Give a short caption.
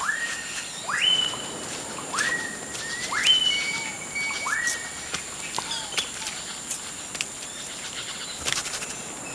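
Forest bird calling.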